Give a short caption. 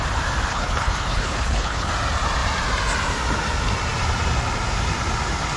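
Fountain jet falling into its pond, giving a steady rushing hiss of splashing water over a low rumble.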